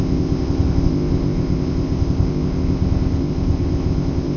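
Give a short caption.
Cabin noise inside a Boeing 767-300ER: a loud, steady low rumble of engines and airflow.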